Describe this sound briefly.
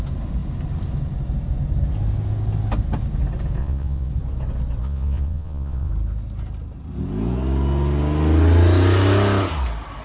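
1995 Honda Acty van's small three-cylinder engine idling.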